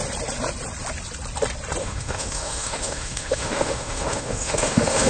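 Water splashing and sloshing as several dogs wade and swim through shallow lake water, with irregular small splashes throughout.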